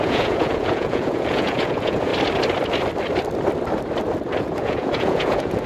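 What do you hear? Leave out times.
Strong wind, gusting over 30 knots, buffeting the microphone on a ship's deck, with a steady rush of rough sea along the hull. Short flares of gusting come several times.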